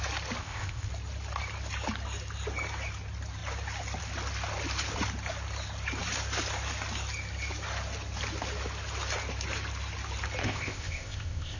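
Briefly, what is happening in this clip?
Alligators splashing and sloshing in a shallow pool, with many short sharp splashes and knocks over a steady low rumble.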